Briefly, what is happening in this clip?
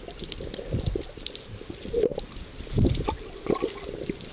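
Underwater sound from a submerged camera: water gurgling and sloshing around it, with irregular clicks and knocks.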